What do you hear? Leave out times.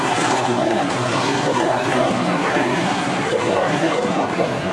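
A field of USRA Stock Cars racing on a dirt oval, their engines a loud, continuous mass of sound. Individual engines rise and fall in pitch as the cars lift and accelerate through the turns.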